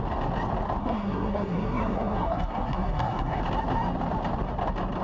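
Off-road rally car driving a special stage at speed: engine running steadily under a dense layer of rattles and knocks from the rough track.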